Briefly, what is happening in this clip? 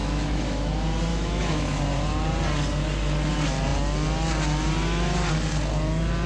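New Holland Kobelco E 50.2 mini excavator heard from its cab: the diesel engine and hydraulics running steadily under working load. The pitch wavers up and down again and again as the arm and bucket dig silt out of the stream, with a few short knocks.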